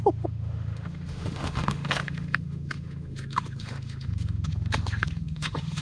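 A bare hand sloshing and scooping in the slushy water of a fishing hole cut through lake ice, with small clicks and crackles of ice chips knocking about. A steady low hum runs underneath.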